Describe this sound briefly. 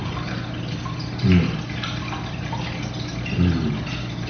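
Close-up eating sounds: wet chewing and mouth smacks with small clicks of a fork on a plate. About five short, low sounds falling in pitch stand out from the chewing.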